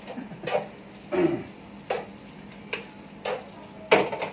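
A spatula knocking and scraping against a frying pan while stirring fried rice: about six separate strokes, roughly one every 0.7 s, the loudest a little after four seconds in.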